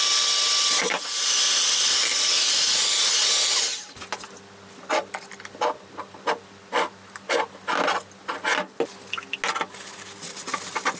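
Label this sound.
heat gun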